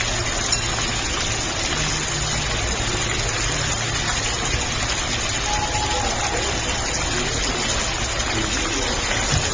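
Sweet-and-sour sauce with vegetables boiling in a frying pan, a steady bubbling hiss.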